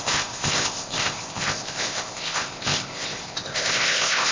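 Tissue rubbing and rustling as it wipes old silicone thermal paste off a laptop motherboard's chip. It makes a run of short, soft strokes that grow louder near the end.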